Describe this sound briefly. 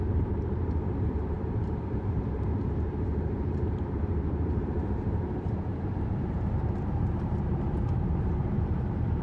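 Steady low road and engine noise heard from inside the cabin of a car driving along a highway.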